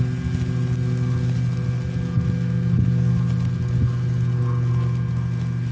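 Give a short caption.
Steady hum of the mini wood stove's USB blower fan, run from a power bank and forcing air into the fire, with a few sharp crackles from the burning wood.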